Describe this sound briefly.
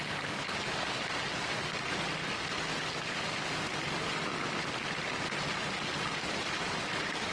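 Pond fountain spray falling back onto the water: a steady splashing hiss like rain on a surface.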